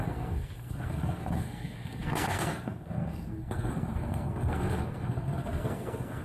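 Plastic wheels of a child's ride-on toy rumbling across a hardwood floor, with one louder sudden noise about two and a half seconds in.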